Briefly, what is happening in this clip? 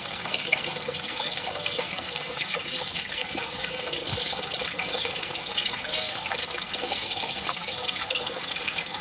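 Steady sound of running water, an even rush and splash that does not change.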